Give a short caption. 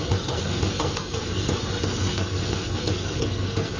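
Home-made Scotch yoke flywheel engine being turned over on the belt by an electric motor, with a steady fast clatter over a low hum. It is a brand-new engine on its first trial run, not yet running on its own.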